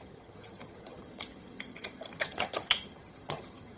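A scatter of light clicks and taps as screws are driven and the metal parts of a Viair 12-volt air compressor are handled during reassembly, thickest between about one and a half and three seconds in.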